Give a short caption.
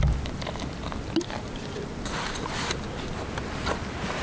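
Light handling sounds of dough-making in an aluminium pot: a plastic flour bag rustling, water poured from a bottle onto the flour, and a hand pressing into it, with scattered small clicks and taps.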